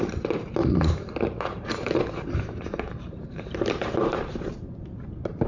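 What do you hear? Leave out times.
Rustling and crinkling of an iPad Pro box's cardboard and paper packaging with small knocks and clicks as the charging cable and power adapter are taken out.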